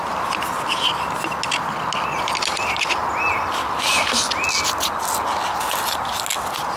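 Scattered light clicks and knocks of shock-corded aluminium chair poles being folded and bundled together by hand. A bird chirps several times in the background.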